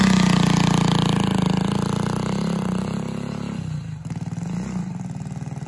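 Ducati 55 moped's small overhead-valve four-stroke engine revving as it pulls away, then running steadily and fading as the moped rides off.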